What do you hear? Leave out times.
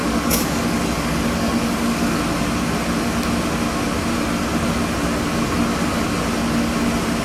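Steady mechanical hum with a low drone, the kind a fan or air conditioner makes, with a couple of faint clicks.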